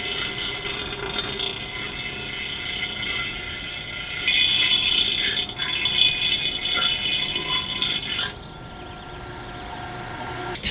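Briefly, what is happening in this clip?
Scraping and rubbing of a hand-held abrasive on the workpiece.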